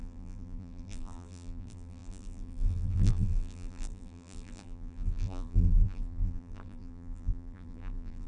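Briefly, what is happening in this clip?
Close-miked biting and chewing of a Korean corn dog, in irregular mouthfuls.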